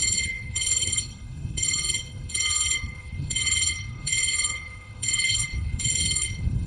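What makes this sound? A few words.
level crossing bell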